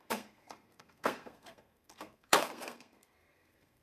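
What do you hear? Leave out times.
Plastic side cover of an HP Color LaserJet Pro printer being pried loose and unclipped with a screwdriver and fingers. It makes a scattered series of sharp clicks and snaps.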